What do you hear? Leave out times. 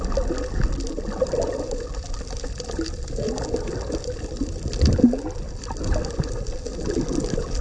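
Muffled underwater sound picked up by a submerged camera: water moving and gurgling against it, with irregular low thumps and swells.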